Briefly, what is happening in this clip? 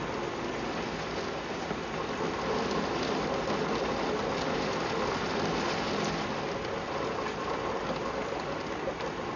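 Torrential rain pouring steadily, a dense hiss with scattered sharp taps of drops striking hard surfaces.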